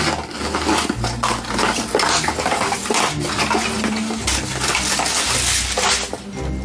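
Cardboard shipping box being unpacked by hand: scissors slitting the packing tape, the flaps pulled open, and crumpled brown kraft packing paper crackling and rustling as it is handled.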